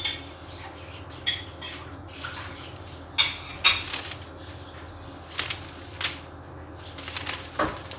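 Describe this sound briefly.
White rabbit moving about on a floor of spread newspaper, its paws and nose rustling and crinkling the paper in a handful of short, scattered crackles.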